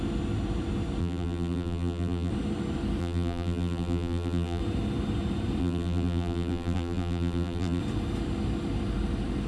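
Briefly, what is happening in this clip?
Steady cabin roar inside a Boeing 737-800 descending on approach: its CFM56-7B engines and the airflow over the fuselage make a deep, even rumble with a constant low hum.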